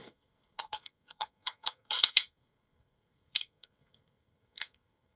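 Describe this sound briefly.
Metal clicks and knocks of an 1851 Navy cap-and-ball revolver being reassembled and handled, parts fitting together in irregular clacks.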